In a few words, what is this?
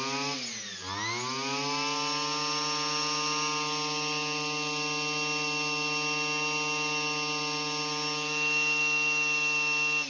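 brush cutter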